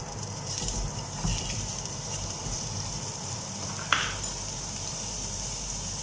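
Butter melting and sizzling in a hot nonstick frying pan over a gas burner, with one light tap about four seconds in.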